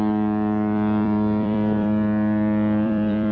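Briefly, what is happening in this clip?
Deep ship's horn sounding one long, steady blast, part of the salute of ships' horns and whistles after a ship christening.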